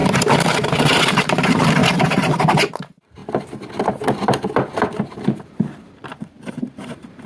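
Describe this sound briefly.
Small metal scraper chipping and scraping a dried, cracked crust of dirt off a vacuum cleaner's casing: a dense run of scratching and crumbling.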